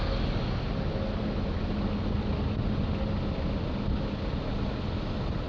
Boleslawa Krzywoustego, Szczecin, Poland
At the tram stop.